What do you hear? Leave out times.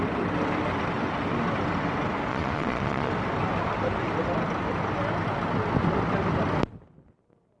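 Several vintage tractor engines running as a line of old tractors drives slowly past on wet tarmac.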